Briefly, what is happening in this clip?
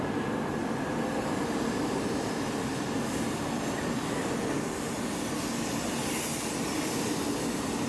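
Shinkansen train pulling out of the platform and gathering speed.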